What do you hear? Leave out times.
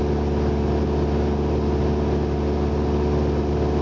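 Cessna 172SP's four-cylinder Lycoming IO-360 engine and propeller running steadily at cruise power, heard from inside the cabin.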